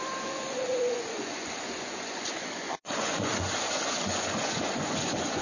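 River water running, with a brief whistle-like tone near the start. After a short break about two and a half seconds in, a swimmer's kicks splash the water loudly and irregularly.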